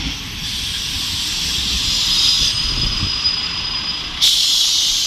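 ČD class 810 diesel railbus moving slowly past at close range with a steady hiss of air from its brakes and a thin high whine through the middle. A sudden louder blast of air comes about four and a half seconds in.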